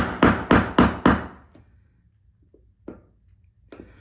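Claw hammer striking a wood chisel that pares the wooden door jamb, deepening a hinge mortise. About five quick strikes come roughly three a second, then stop about one and a half seconds in, with one faint knock near the end.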